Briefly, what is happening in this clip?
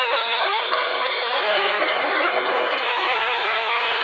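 Loud, steady rush of airflow over the microphone of a small camera mounted on an Ellipse 2V radio-controlled glider in flight.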